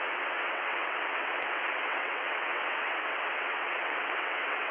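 Steady hiss of open-squelch static from a Radtel RT-860 handheld's speaker, tuned to 27.555 MHz upper sideband with no station transmitting: the empty CB channel between skip calls. There is a faint tick about one and a half seconds in.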